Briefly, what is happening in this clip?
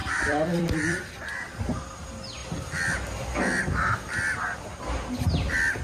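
Crows cawing repeatedly in short, harsh calls.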